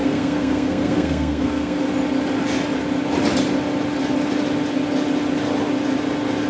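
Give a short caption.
Manchester Metrolink tram in motion, heard from inside the car.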